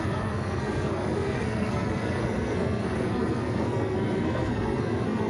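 Small engine driving a machine that separates plastic wrappers from expired bread, running steadily at an even speed.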